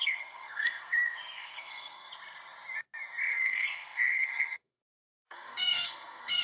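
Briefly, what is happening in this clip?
Blackbird singing: a run of whistled phrases that rise and fall in pitch.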